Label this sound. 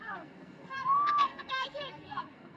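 child voice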